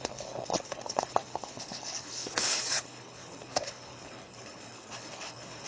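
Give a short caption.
Scattered small clicks, scratches and rustles.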